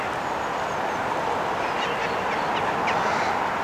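Outdoor ambience: a steady background hiss with scattered faint bird calls.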